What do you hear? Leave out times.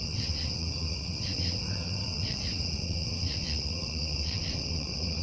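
Steady low industrial rumble from a neighbouring casting plant running through the night, with crickets chirping over it in an even, pulsing rhythm.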